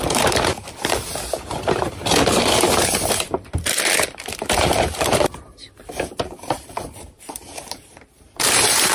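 Paper bags rustling and crinkling as items are pulled out of a paper carry bag, with a plastic drink cup handled. Quieter a little past the middle, then loud crinkling again near the end as a small paper pastry bag is drawn out.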